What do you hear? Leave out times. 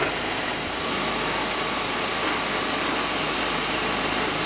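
Wood lathe running while a hand-held turning chisel cuts into a spinning wooden blank: a continuous scraping hiss.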